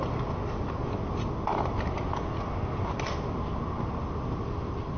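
A few sharp clicks and knocks of old weather stripping being worked out of the door frame's kerf slot by hand, the loudest about one and a half seconds in and another a little past three seconds, over a steady low background noise.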